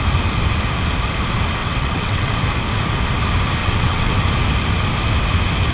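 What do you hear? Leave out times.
Steady wind noise from the airflow of paraglider flight buffeting the camera's microphone.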